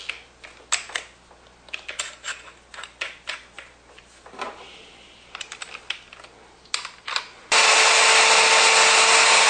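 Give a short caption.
Clicks and rattles of a drill bit being fitted and the chuck of a corded electric drill tightened.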